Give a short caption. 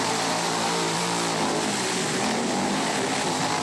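Quad bike (ATV) engine revving hard as it churns through a deep mud pit, its pitch rising and falling again and again, over a constant loud hiss.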